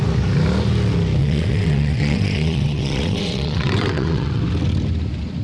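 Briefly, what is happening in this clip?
A procession of cruiser motorcycles and motorcycle trikes riding past at low speed, their engines rumbling together.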